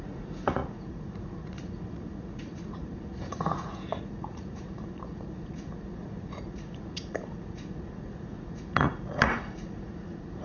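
Blue enamel mug knocking and clinking against a countertop as a small child drinks from it and sets it down: a few scattered knocks, the loudest two close together near the end. A steady low hum runs underneath.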